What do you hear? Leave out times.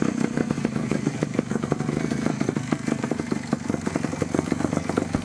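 1969 OMC Snow Cruiser 209E snowmobile's two-stroke engine being pull-started, its electric start not working: five short bursts as it fires briefly and dies.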